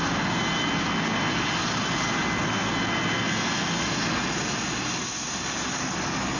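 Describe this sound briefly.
Leonardo AW169 twin-turbine helicopter running on the ground with its rotors turning before takeoff: a steady high turbine whine over the rotor noise.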